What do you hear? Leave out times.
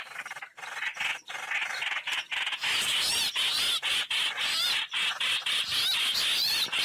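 Recorded bird calls of the kind used as a hunting lure, labelled as greater coucal (bìm bịp) calls: a dense, shrill stream of rapidly repeated rising-and-falling squeals with short breaks.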